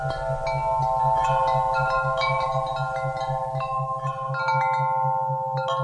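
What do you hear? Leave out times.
Wind chimes ringing continuously: many overlapping, long-ringing tones struck at irregular moments. Beneath them runs a low, evenly pulsing isochronic tone.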